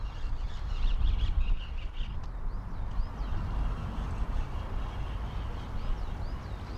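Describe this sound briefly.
Wind buffeting the microphone with a gusting low rumble.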